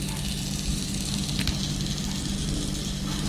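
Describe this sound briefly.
Freshly baked jacket potatoes sizzling on a hot baking tray, with scattered small crackles over a steady low hum.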